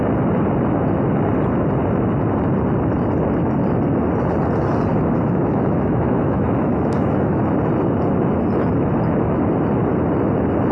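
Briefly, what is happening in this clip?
Riding noise on a moving motorbike.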